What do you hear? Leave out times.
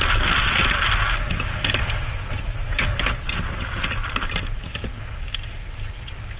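Handling noise as pliers work a fishing lure out of a gull's bill: light clicks and rustling.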